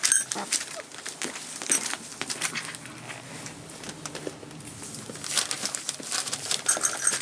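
Newspaper crinkling and rustling under rough collie puppies' paws as they move about on it, with scattered light clicks and scratches.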